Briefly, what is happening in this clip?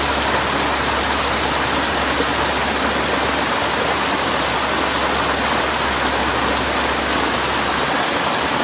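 Steady rush of water cascading over rocks in a stream.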